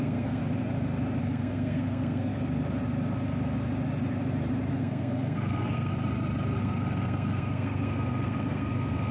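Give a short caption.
A drag-racing pickup truck's engine idles steadily.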